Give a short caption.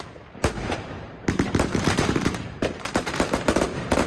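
Argento Walküre firework cake (131 shots, 30, 25 and 20 mm calibres) firing: a string of launch thumps and bursting bangs.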